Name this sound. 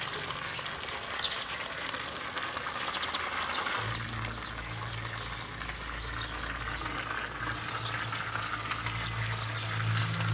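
toy car motor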